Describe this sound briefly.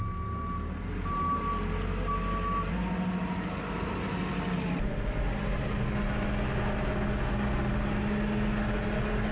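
JCB telehandler's diesel engine running.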